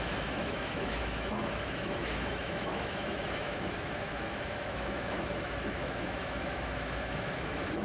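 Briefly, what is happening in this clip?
Lianda LD 60H rotary drilling rig's engine and hydraulics running steadily as it works.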